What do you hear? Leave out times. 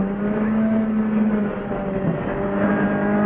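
Chevrolet Corsa race car engine heard from inside the cabin at full throttle. It rises in pitch as it pulls.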